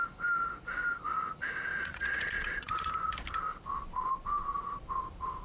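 Someone whistling a short tune of about a dozen notes, pitch stepping down in the second half, with a quick burst of computer keyboard typing in the middle.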